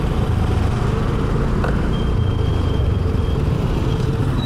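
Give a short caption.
Street traffic: vehicle engines running with a steady low hum.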